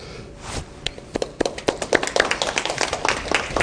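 Small group of people applauding, starting about a second in and building into steady clapping.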